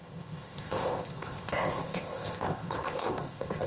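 Scattered clicks, taps and light scrapes of metal bolts being turned by hand with an Allen key to fasten a chair armrest.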